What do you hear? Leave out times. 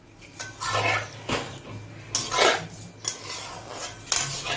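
Metal spatula scraping and knocking against a metal kadai while stirring potol (pointed gourd) and prawns in thin curry gravy, in a series of irregular strokes.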